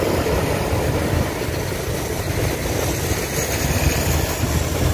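Airbus A350's jet engines giving a steady rumble as the airliner lands, with wind buffeting the microphone.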